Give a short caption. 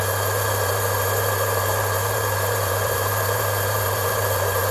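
Repaired induction cooker heating a steel pot of water at full power: a loud, steady low hum with a thin high whine over it, and none of the repeated fault beeping. The cooker is working normally again after a new IGBT and coil.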